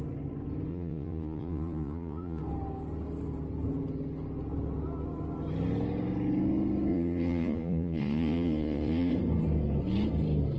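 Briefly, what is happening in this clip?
Side-by-side UTV engine (CFMoto UForce 1000XL) running steadily on a gravel trail climb.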